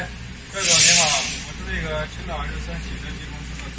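A man's voice saying a few indistinct words, with a drawn-out hissing 'sss' about a second in that is the loudest sound, over a steady low hum.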